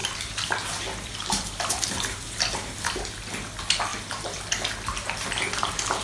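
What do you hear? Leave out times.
Five-week-old St Bernard puppies eating dry kibble from shared bowls: a steady patter of small crunches and clicks.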